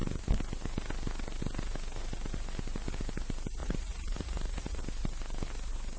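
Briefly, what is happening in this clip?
Hiss and crackle of an old film soundtrack between narration.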